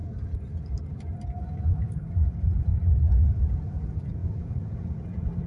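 Jaguar XK8's V8 engine and road noise heard from inside the cabin while driving at about 30 mph, a steady low rumble that swells a little around the middle. The engine is running normally on its newly replaced fuel pump.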